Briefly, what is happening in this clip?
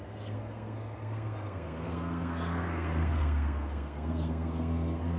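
Motor vehicle engines humming steadily.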